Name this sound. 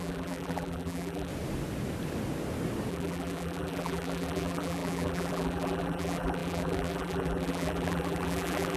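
waves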